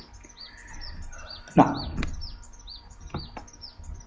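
Small birds chirping in the background, a steady run of short, high, falling chirps several times a second. A few light clicks are heard along with them.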